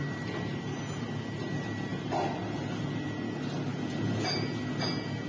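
Steady drone of foundry machinery with a thin high whine, and a few short metallic knocks as a steel moulding flask is handled and set onto a sand mould, once about halfway through and twice near the end.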